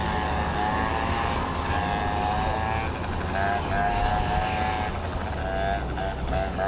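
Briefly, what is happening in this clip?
Yamaha scooter engine running with a wavering pitch at low speed in traffic.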